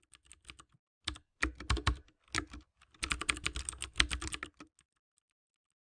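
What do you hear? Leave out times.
Typing on a computer keyboard.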